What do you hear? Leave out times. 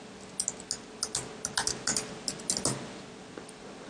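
Computer keyboard keys clicking as a password is typed: short, irregular runs of keystrokes.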